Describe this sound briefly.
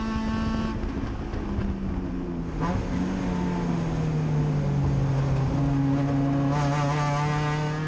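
Race car engine heard from inside the cockpit, driven hard around a circuit.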